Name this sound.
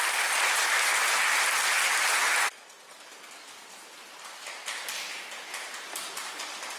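applause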